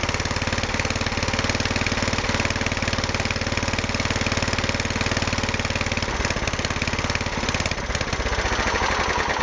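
Kohler Command 12.5 hp single-cylinder engine running steadily. About six seconds in its low, even note thins out and turns uneven.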